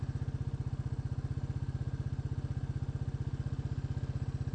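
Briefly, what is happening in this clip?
Royal Enfield Meteor 350's single-cylinder engine idling steadily at a standstill.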